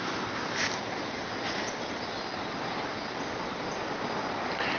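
Insects trilling steadily at a high pitch in garden greenery, with a few faint short chirps over it.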